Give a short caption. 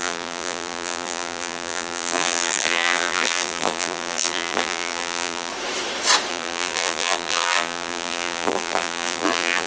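Paintbrush working watered-down glue: scraping and tapping in a plastic cup and brushing over paper towel on cardboard.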